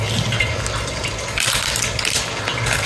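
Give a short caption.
Bubble wrap rustling and crinkling as it is handled, quiet.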